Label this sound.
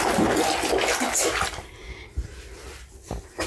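bathwater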